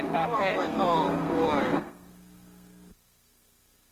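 A voice for about the first two seconds, with no words made out, then a steady low hum that cuts off suddenly a little after three seconds in.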